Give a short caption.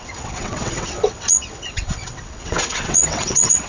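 Aviary finches, Gouldian finches among them, giving many short, high-pitched chirps, scattered and sometimes in quick runs. A short held whistle comes late on.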